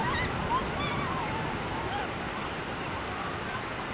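Ocean surf washing in a steady rush, with faint scattered voices of people in the distance over it.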